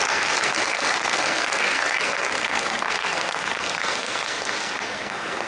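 Audience applauding with steady clapping, which slowly dies away over the last couple of seconds.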